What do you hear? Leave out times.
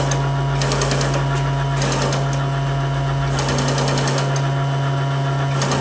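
Small brushed DC electric motor running steadily on jumper leads from a Power Probe III, giving an even hum with a fast, fine chatter over it.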